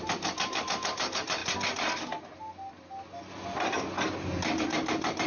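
Rapid, even hammering of an excavator's hydraulic rock breaker, roughly ten blows a second. It eases off for a moment about halfway through and then starts again. Over the first half runs a short tune of simple beeping notes that step downward.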